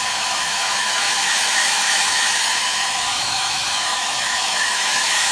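Hair dryer blowing steadily, a constant airy hiss, drying a freshly applied first coat of leather paint on a car seat.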